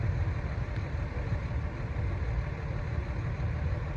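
Steady low rumble of boat engines running on the water.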